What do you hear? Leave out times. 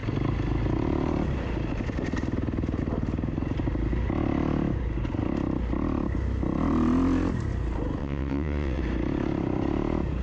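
Dirt bike engine revving up and down as it is ridden along a trail, its pitch rising and falling again and again with throttle and gear changes.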